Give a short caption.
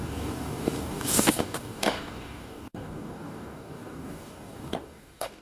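Fastpitch softballs thrown by a pitcher smacking into a catcher's mitt.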